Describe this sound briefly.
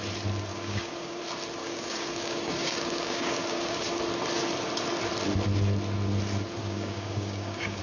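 Sago pearls and potato pieces frying softly in a nonstick pan while a wooden spatula stirs and scrapes through them.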